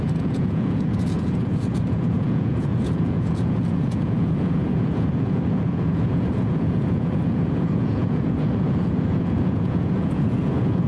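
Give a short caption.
Steady cabin noise of an Airbus A350-900 at cruise altitude: the low, even rush of airflow and engines, with a faint steady hum.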